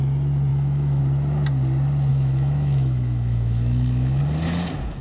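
SUV engine running hard at high, nearly steady revs under full throttle as the vehicle climbs a loose sandy slope. Near the end the revs rise briefly, then drop away as the climb stalls.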